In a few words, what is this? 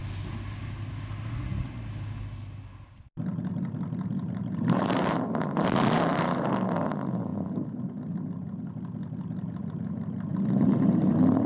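truck exhaust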